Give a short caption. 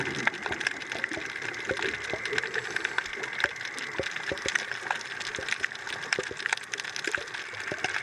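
Underwater ambience: dense crackling clicks over a watery hiss.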